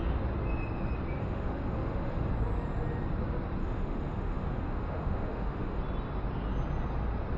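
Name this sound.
traffic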